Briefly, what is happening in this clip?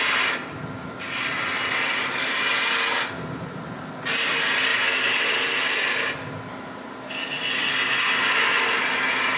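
Spindle gouge cutting into spinning wood on a lathe.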